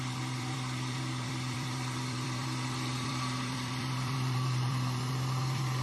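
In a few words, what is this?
excavator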